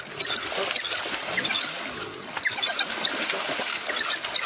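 Many short, high-pitched chirps and squeaks, the twittering of African wild dogs, over the splashing of animals moving through shallow water.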